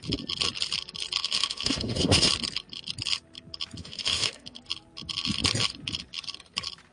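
Irregular scraping and rustling in uneven bursts from walking with a wheeled GNSS rover rod, its all-terrain wheel rolling over a concrete walk.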